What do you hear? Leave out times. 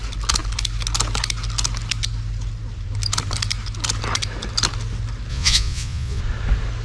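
Irregular sharp clicks and crackles from a rope and ratchet strap being handled in among tree branches, over a low steady hum.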